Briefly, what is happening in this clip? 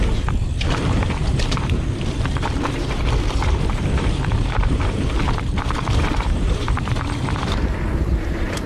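Mountain bike descending a dirt flow trail: heavy wind rumble on the rider's microphone and the steady rush of tyres on dirt, with frequent short clicks and knocks of the bike rattling over bumps.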